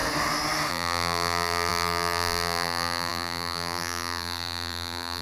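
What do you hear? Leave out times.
JJRC H12C toy quadcopter flying low, its four propellers and motors whining steadily. The pitch wavers up and down as the throttle changes.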